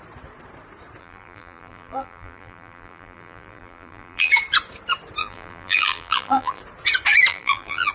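A single faint call about two seconds in, then from about four seconds in a quick run of short, sharp, high-pitched animal chirps.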